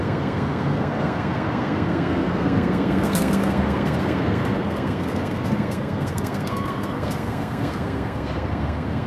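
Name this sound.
road traffic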